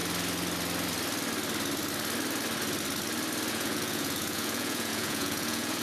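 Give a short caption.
Honda Izy lawnmower's single-cylinder petrol engine running steadily as it warms up after starting.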